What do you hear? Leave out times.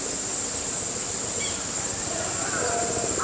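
Steady high-pitched drone of cicadas.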